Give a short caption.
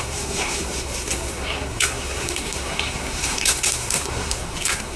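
Close-miked chewing of a soboro bun, a sweet bread with a crumbly streusel topping: soft bites, small crunches and many short mouth clicks, over a faint steady hum.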